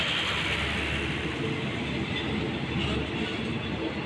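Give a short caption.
Passenger coaches of a State Railway of Thailand express train rolling past as it departs the station, with a steady rumble and clatter of wheels on the rails.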